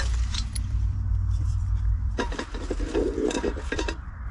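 Camping gas stove and canister being handled: scattered light metallic clinks and knocks, a few sharp clicks, and a brief rustle.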